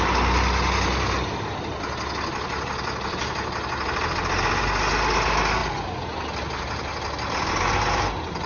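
A 1993 Chevrolet Kodiak dump truck's engine idling steadily, its low hum swelling and fading a few times.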